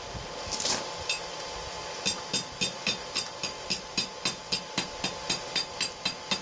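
Hand hammer striking a hot steel bar on an anvil in a steady rhythm of about three or four ringing blows a second, starting about two seconds in. This is bending one tine of a split fork aside while forging cooking irons. A short scraping burst comes about half a second in, before the hammering starts.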